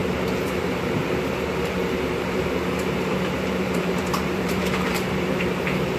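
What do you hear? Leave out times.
Electric box fan running with a steady whir and a low hum.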